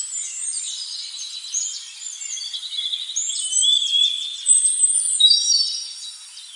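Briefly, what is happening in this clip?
Wild songbirds singing.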